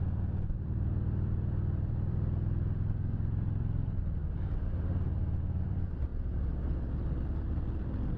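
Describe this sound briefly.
Harley-Davidson touring motorcycle's V-twin engine running steadily under way while climbing a grade, with continuous wind and road noise on the bike-mounted microphone.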